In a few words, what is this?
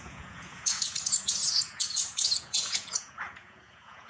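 baby monkey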